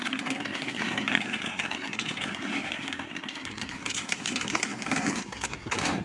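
Hard plastic wheels of a Green Machine drift trike rumbling and grinding over rough asphalt, with a louder scraping burst about six seconds in as it spins out sideways.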